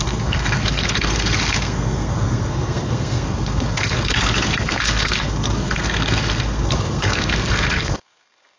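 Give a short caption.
A duck dabbling its bill in a plastic cup of water.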